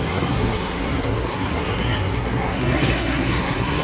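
Class S12 diesel multiple unit approaching along the track, its engine and wheels making a steady low rumble that grows slightly in the upper range near the end, with a brief thin high squeal about two seconds in.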